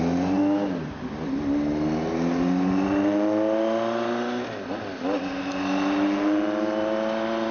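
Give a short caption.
Kawasaki Z1 900 Super Four's inline-four through a BEET four-into-one exhaust, pulling away and accelerating.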